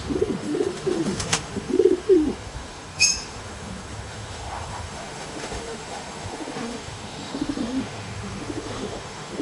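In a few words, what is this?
pigeon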